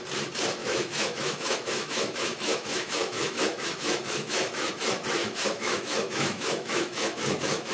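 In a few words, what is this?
buck saw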